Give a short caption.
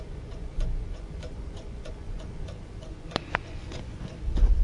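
Quarter-chiming mechanical clock movement ticking steadily, running again.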